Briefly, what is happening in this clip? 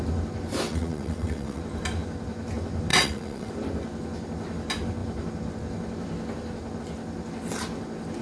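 Metal spoon clinking and scraping against a ceramic plate during a meal.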